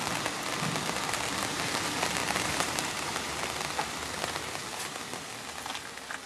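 Rain falling: an even hiss dotted with small ticks of drops, fading out near the end.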